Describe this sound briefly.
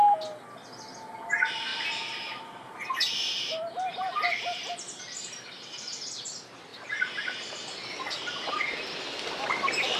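Lakeside nature ambience.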